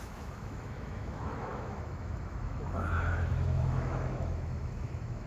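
Low engine rumble passing by, building to its loudest about three seconds in, then fading.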